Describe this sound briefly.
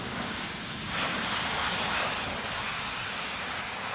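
Boeing 787-9 Dreamliner's jet engines roaring through the landing rollout.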